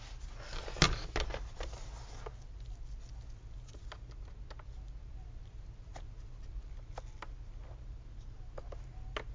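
Plastic prying tool working between a laptop screen's bezel and its top cover, separating the double-sided-adhesive bezel: a scraping rub in the first couple of seconds with a sharp click about a second in, then scattered small clicks and taps, over a steady low hum.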